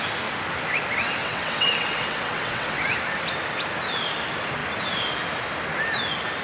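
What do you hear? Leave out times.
Several forest birds calling: short chirps and quick downslurred whistles, scattered irregularly.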